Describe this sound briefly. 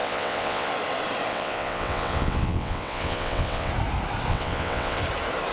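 Steady, loud rushing of aircraft engines running on an airport apron.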